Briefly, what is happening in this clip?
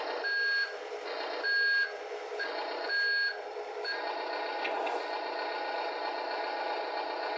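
An Amewi 22500 RC wheel loader's sound module playing a steady engine sound through its small speaker.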